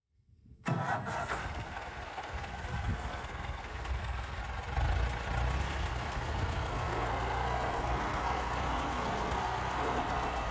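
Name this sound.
tractor engine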